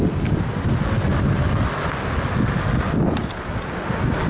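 Wind buffeting the microphone: an irregular, fluttering low rumble over a steady hiss.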